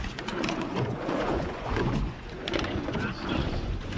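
Rowing eight under way: the oars clunk in their gates and the blades splash through the water, with repeated sharp clunks over wind buffeting the microphone.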